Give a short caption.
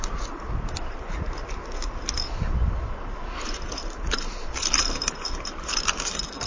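Light metallic clicking and jingling of a Kingfisher Mantis surface lure's treble hooks and metal parts as they are handled, scattered throughout.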